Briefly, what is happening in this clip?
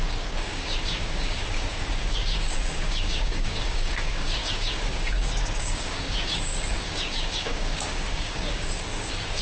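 Steady light rain falling.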